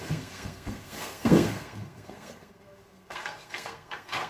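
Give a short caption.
Irregular knocks and rustles as a large cardboard box and its plastic wrap are shifted about.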